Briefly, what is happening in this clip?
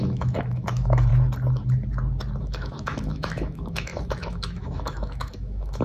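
A small dog eating soft food from a ceramic bowl: quiet, irregular wet chewing, biting and lapping, with quick clicks of teeth and tongue against the bowl.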